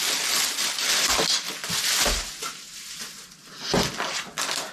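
Plastic packaging rustling and crinkling as it is handled, with a single knock about four seconds in.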